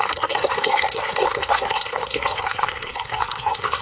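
A thin stream of liquid pouring from a glass beaker and trickling into a plastic tub of water: the solution being decanted off the gold after boiling in hot acid.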